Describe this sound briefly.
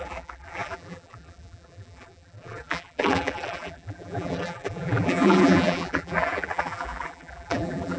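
Skateboard flip tricks on pavement: sharp clacks of the tail popping and the board landing, a few times.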